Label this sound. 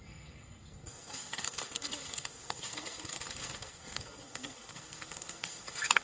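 spoon and pot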